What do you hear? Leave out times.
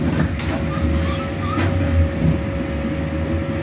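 A bus running.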